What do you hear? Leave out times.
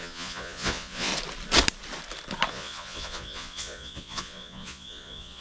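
Footsteps crunching through dry leaf litter and brushing through undergrowth, with twigs and leaves snapping.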